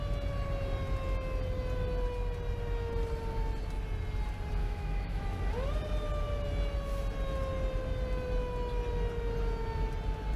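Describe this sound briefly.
Federal Q2B mechanical siren wailing from inside the fire engine's cab.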